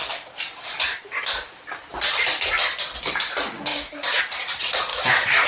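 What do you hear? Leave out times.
A cocker spaniel puppy and a West Highland white terrier play-fighting.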